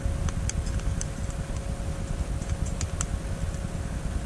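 Small wood fire crackling faintly: a few sharp, scattered pops over a low rumble, with a faint steady hum underneath.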